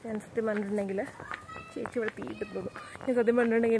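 A cat meowing a couple of times around the middle, over a woman talking.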